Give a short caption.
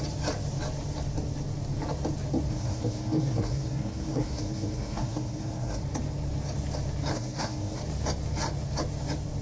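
Perforated metal spatula stirring and scraping thick masala around a metal kadhai, with irregular clinks and scrapes against the pan. A steady low hum runs underneath.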